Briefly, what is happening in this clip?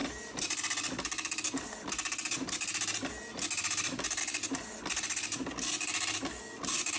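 Panasonic KX-P2124 24-pin dot matrix printer printing a test page, its print head rasping across the paper in rapid repeated passes, line after line.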